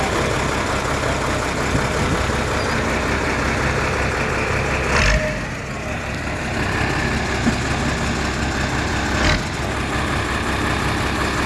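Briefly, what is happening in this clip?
Truck tractor's diesel engine running at idle.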